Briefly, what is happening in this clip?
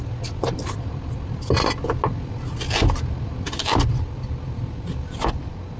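Cleaver chopping carrots on a bamboo cutting board.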